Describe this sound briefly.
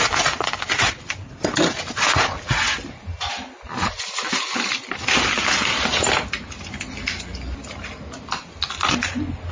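Plastic padded mailer crinkling and rustling as it is handled and cut open with scissors.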